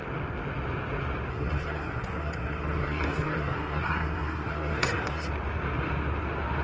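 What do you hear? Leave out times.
Steady low rumble and hiss of distant road traffic.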